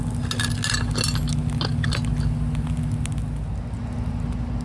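Wood fire in a fire pit crackling: a few sharp, irregular pops in the first two seconds, the loudest a double pop about a second in, over a steady low hum.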